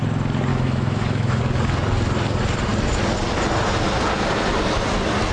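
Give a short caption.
Bell Boeing MV-22B Osprey tiltrotors flying in helicopter mode: loud, steady rotor and engine noise.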